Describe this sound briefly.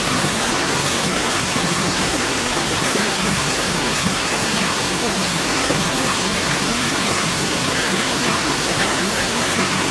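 A steady, even hiss of noise with no distinct sounds standing out of it.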